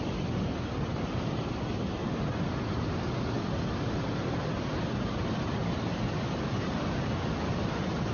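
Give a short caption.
Small waterfalls and cascades rushing: white water pouring steadily over mossy travertine ledges into a fast stream.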